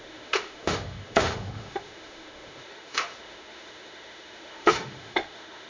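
A cleaver chopping roasted chicken on a wooden chopping block: several sharp chops at irregular spacing.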